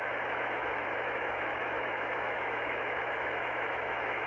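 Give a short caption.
Icom IC-R30 receiver's speaker giving steady static hiss on 27.385 MHz lower sideband with no station transmitting, the hiss cut off above the voice band, over a steady low hum.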